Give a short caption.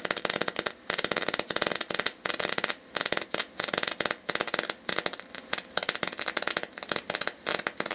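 Eastwood MIG 250 welding arc running a spray-transfer fill pass at about 30 volts and 440 inches a minute of wire: a dense, rapid crackle of pops over a steady hiss.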